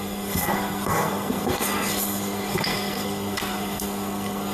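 Rubber eraser rubbing on drawing paper in a few short, irregular strokes, heard as light scuffs and clicks, over a steady low hum.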